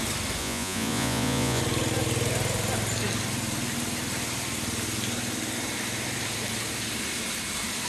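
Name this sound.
motorcycle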